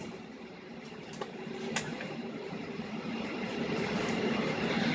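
Cabin noise of a Boeing 737-800 taxiing after landing: its CFM56 engines running at low taxi power over the rumble of the airframe, growing gradually louder toward the end. A sharp click about two seconds in.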